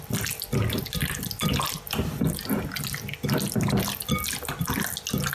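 Hand squeezing and turning raw chicken breast pieces in a wet yogurt, oil and lemon marinade in a glass bowl: irregular wet squelching and squishing.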